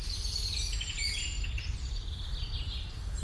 Friedhof Columbiadamm, Berlin - cemetery, spring ambience
Berlin, Alter Garnisonsfriedhof, cemetery ambience in early spring, birds, deep drone of near and distant traffic, cars, aircrafts, trains
(SD702, DPA4060)